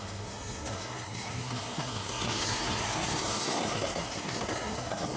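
Lionel 2245 Texas Special F3 diesel toy train running on tubular three-rail track, a steady rumble and rattle of motor and wheels. It swells about two seconds in as the locomotive passes close by, then eases slightly.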